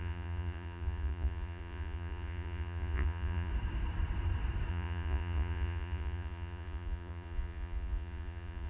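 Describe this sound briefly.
Wind rushing over the camera's microphone on a tandem paraglider in flight: a steady low rumble.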